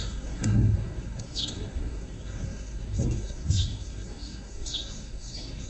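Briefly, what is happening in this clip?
Sparrows chirping.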